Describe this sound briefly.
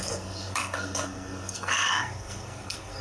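Kitchenware being handled.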